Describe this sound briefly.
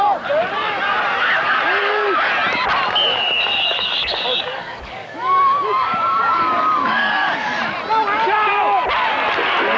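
Crowd of football spectators shouting and cheering, many voices overlapping.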